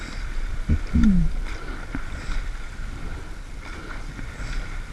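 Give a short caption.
A sweep-oared rowing shell under way: the oars knock in their gates and the blades work the water stroke after stroke, over a steady rush of water and wind noise on the microphone.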